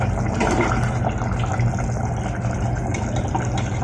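Thin vegetable curry simmering in a steel pot while a steel ladle stirs through it, the liquid bubbling and sloshing, louder for a moment a little under a second in.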